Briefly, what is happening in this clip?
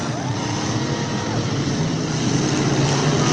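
Demolition derby cars' engines running and revving all at once on a dirt track, a dense, steady din.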